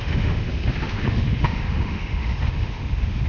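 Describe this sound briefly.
Wind buffeting an action camera's microphone on a mountain bike descending a dirt singletrack, over the rolling of knobby tyres on dirt and the rattles and knocks of the bike over bumps.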